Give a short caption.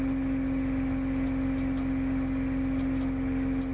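Tow truck's engine running steadily with a loud, constant droning whine.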